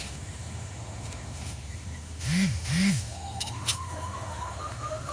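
A duck quacking twice, about half a second apart, near the middle, then a faint, drawn-out wavering tone.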